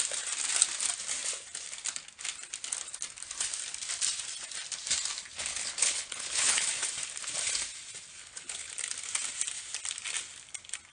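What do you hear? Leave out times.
Small thin plastic bags of diamond-painting drills crinkling and rustling in irregular bursts as they are handled and laid out.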